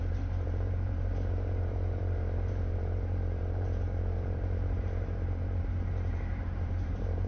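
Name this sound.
bus engine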